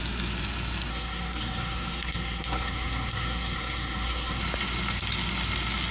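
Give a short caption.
Marinated chicken pieces sizzling in hot oil in a nonstick frying pan as they are laid in one by one, a steady sizzle with scattered sharp clicks and pops.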